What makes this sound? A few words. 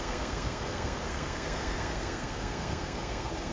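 car engine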